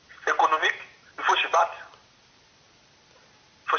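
Speech only: a voice over a telephone line, thin and lacking low tones, says two short phrases in the first two seconds, then falls quiet.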